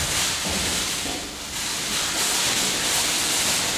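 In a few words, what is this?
hiss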